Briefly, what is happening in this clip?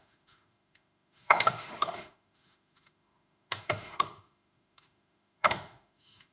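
A metal spoon scraping and knocking against a plastic blender jar and small plastic containers while blended tomato pulp is scooped out: irregular clicks, knocks and scrapes with short pauses between them.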